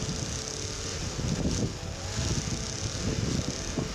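Lada Niva's engine running hard under load as its wheels spin and churn through deep snow.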